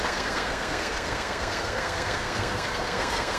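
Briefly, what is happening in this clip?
Steady rushing of flowing creek water, with a few faint clicks.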